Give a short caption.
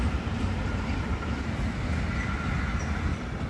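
Freight train rolling past.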